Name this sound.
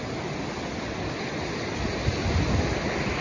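ocean waves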